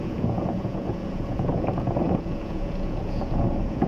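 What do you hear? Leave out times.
Inside a Bogdan T90110 trolleybus under way: the steady rumble of the ride with frequent knocks and rattles from the body.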